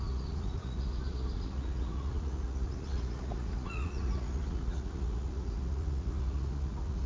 Scarborough, UK - motorcycle road racing 2017 ... 600 ...
600cc practice ... odd numbers ... Bob Smith Spring Cup ... Olivers Mount ... Scarborough ... open lavalier mics clipped to sandwich box ...